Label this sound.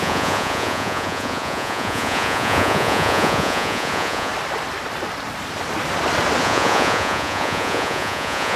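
ocean waves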